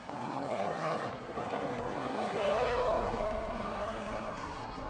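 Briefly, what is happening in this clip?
Drift cars sliding sideways through corners, one after another: engines revving hard, the pitch repeatedly climbing and dropping back as the throttle is worked, over the hiss and squeal of spinning, smoking rear tyres.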